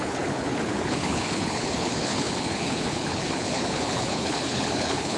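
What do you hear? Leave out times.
Fast, muddy river churning over rocks through rapids.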